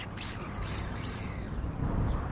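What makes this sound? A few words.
RC car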